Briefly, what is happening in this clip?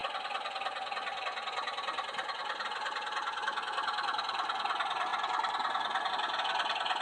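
Model diesel locomotive with a DCC sound decoder running its engine sound while hauling a freight train, mixed with the fast rattle of the model wagons' wheels on the track.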